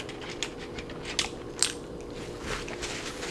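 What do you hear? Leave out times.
Close-miked mouth sounds of a man chewing a mouthful of taco, with scattered soft clicks and smacks. A faint steady hum runs underneath.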